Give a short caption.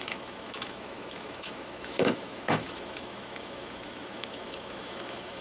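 Metal tools on a coiled steel washing-machine clutch spring.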